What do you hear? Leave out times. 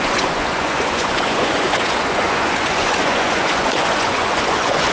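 Shallow river running fast over rocks: a steady rush of water, with a few sharp clicks scattered through it.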